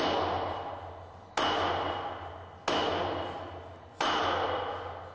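Hard hand strikes in martial-arts hand conditioning: five blows, about one every 1.3 seconds, each landing sharply and ringing away over more than a second.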